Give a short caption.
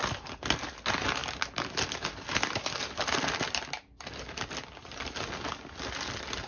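Plastic food packaging crinkling and rustling as packs of dried goods are handled and slid into a plastic storage basket.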